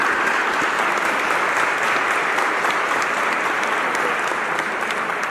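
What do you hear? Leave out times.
Audience applauding steadily in a large stone church.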